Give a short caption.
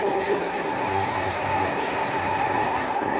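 Homemade paint-can blower driven by a water-pump electric motor, running with a steady whir and hum.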